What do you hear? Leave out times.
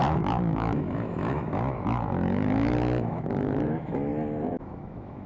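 Dirt bike engines revving hard and easing off over and over as bikes ride an off-road course.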